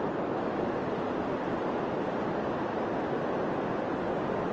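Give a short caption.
Steady, even roar of ocean surf on a beach, with no breaks or separate wave crashes.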